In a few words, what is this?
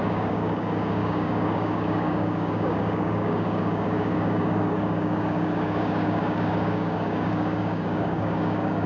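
crane engine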